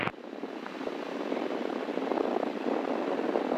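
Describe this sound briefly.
Cessna 172 cabin noise on final approach: a steady rush of engine, propeller and wind.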